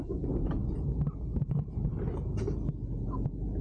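Mercedes-Benz truck's diesel engine rumbling, heard inside the cab as the truck gets under way, with a low throbbing and scattered knocks and rattles.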